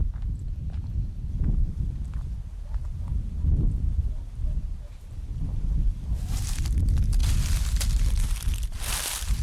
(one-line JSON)
{"title": "a walk in the woods", "date": "1999-09-18 17:42:00", "latitude": "42.84", "longitude": "13.75", "altitude": "240", "timezone": "Europe/Rome"}